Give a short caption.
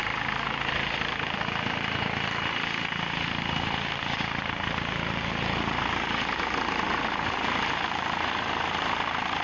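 Eurocopter EC135 P2 helicopter hovering low.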